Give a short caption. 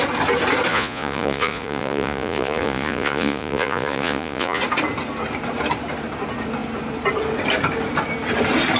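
SHS-81 hydraulic rock breaker on an EX200 excavator hammering rock.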